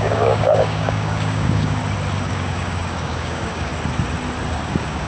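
Low, steady drone of a propeller aircraft's piston engines, weakening after about two seconds, with a brief burst of voice about half a second in.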